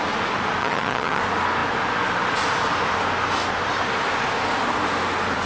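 Steady city traffic noise, an even wash of sound with a low steady hum beneath it.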